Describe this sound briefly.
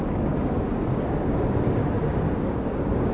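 Wind noise on the camera microphone over the steady wash of ocean surf below.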